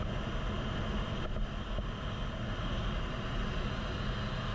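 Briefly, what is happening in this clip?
Yamaha MT-09 three-cylinder motorcycle engine running at track speed under heavy wind noise on the microphone, the engine note rising and falling with the throttle.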